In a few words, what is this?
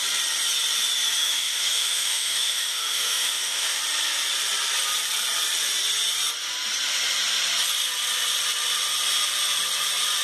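angle grinder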